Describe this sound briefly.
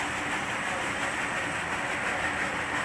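Milling machine running a carbide fly cutter along a metal bar, cutting grooves: a steady, dense cutting noise over a steady machine hum.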